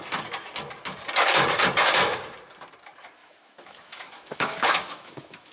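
Aluminium ladder clattering and scraping as it is leaned against a wall and climbed. There are a few knocks at the start, a longer rattling scrape about one and a half seconds in, and more knocks about four and a half seconds in.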